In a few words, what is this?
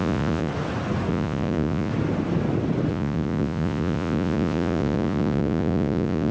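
ocean waves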